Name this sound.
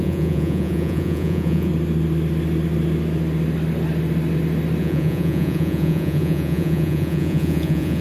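drilling rig engine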